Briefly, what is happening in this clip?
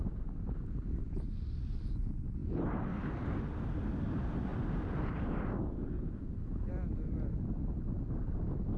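Wind buffeting the microphone of a camera carried on a tandem paraglider in flight, a steady low rumble.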